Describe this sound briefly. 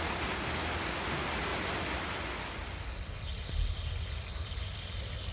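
Water running out of a rain-barrel system's PVC drain pipe onto gravel: a steady rushing hiss.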